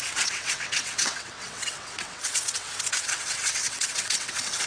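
Kitchen knife sawing through a roll of deep-fried crispy pork belly: the puffed crackling skin crunches in many small, irregular sharp cracks, with a couple of louder snaps near the end.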